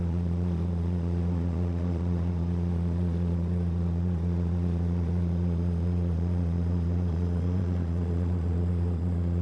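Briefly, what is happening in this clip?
Dash 8 Q400 turboprop engines and propellers heard from inside the cabin beside the propeller, running steadily at climb power: a loud, deep, even drone with a higher hum above it that fades out and comes back a few times.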